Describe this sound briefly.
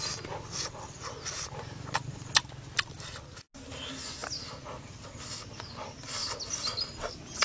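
A person eating grilled fish roe with open-mouthed chewing and lip smacking, with many sharp wet clicks throughout.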